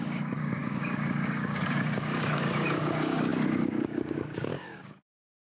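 Trial motorcycle engine running at low revs with clattering knocks, revving higher about three seconds in, then cutting off abruptly.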